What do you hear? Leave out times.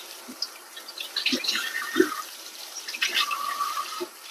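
Kitchen tap running into a stainless-steel colander in a metal sink, splashing as pieces of boiled beef and tendon are rinsed and turned over by hand.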